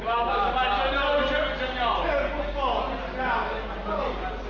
Mercato ortofrutticolo coperto, Piazza della Repubblica, Torino TO, Italie - Turin - Marché couvert aux poissons
Turin - Italie
Ambiance au marché couvert aux poissons